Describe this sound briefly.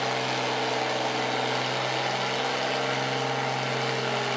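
Oliver tractor engine working hard under load while pulling a weight-transfer sled, running loud and continuous with its note shifting up and down a few times.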